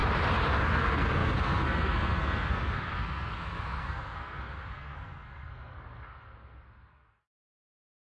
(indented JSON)
{
  "title": "ratingen, autobahn A52. höhe kaiserswerther str",
  "description": "verkehrsgeräusche der A52, nachmittags\nfrühjahr 2007\nsoundmap nrw:\nsocial ambiences/ listen to the people - in & outdoor nearfield recordings",
  "latitude": "51.30",
  "longitude": "6.81",
  "altitude": "45",
  "timezone": "GMT+1"
}